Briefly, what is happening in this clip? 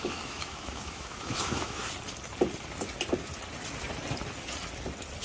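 Steady rain pattering, with many small drops ticking on an open umbrella overhead.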